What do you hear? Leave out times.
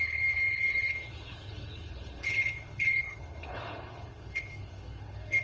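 UNI-T UT39A multimeter's continuity beeper sounding as the probes touch points on a laptop motherboard.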